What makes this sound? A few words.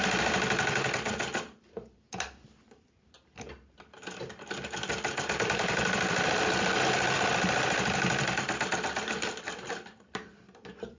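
sewing machine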